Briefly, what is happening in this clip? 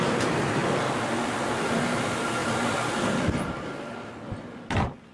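A steady, loud rushing rumble of shop background noise.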